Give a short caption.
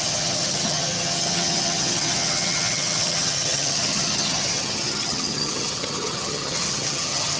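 Fire truck's engine running to power a Magirus turntable ladder, a steady hum whose pitch steps up and down as the ladder is worked, with a hiss underneath.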